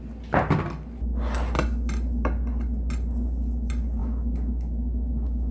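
A metal utensil knocking and scraping against a glass food container of sticky rice: one sharp clink about half a second in, then a few lighter clicks. A low steady hum comes on about a second in.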